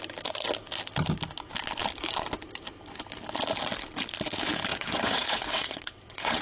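Plastic wrapping of a trading-card pack crinkling and tearing as it is opened, with irregular rustling that dies down near the end.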